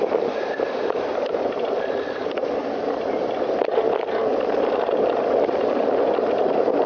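Steady, muffled rush of wind and road noise from a bicycle riding through traffic on wet pavement.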